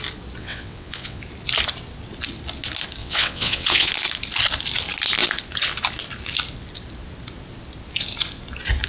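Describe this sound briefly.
Slime being squeezed and worked by hand, giving clusters of sharp crackling clicks and pops, with quieter pauses between the bursts.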